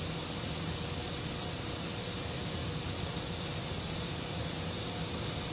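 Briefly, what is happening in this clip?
Vacuum brake bleeder running with a loud, steady hiss, drawing old brake fluid out through the rear brake's bleeder nipple.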